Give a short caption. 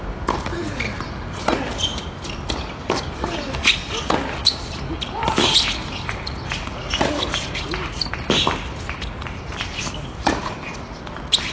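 Tennis rally.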